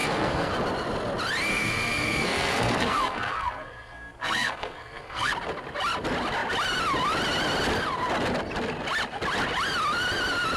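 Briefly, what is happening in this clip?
Onboard sound of a modified-class short course RC truck racing on dirt: its brushless electric motor and gears whine, rising and falling with the throttle, over a loud, rough rush of wind and dirt on the truck-mounted microphone.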